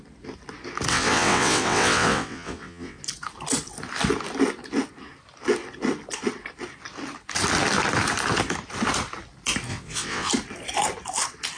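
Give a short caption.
Doritos Loaded Pepperoni Pizza tortilla chips being bitten and chewed close to the microphone, crunching, with the crisp snack bag rustling in several louder bursts as it is handled and reached into.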